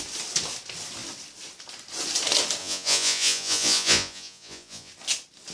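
Gift wrapping paper tearing and crinkling in bursts as a present is unwrapped, busiest in the middle stretch.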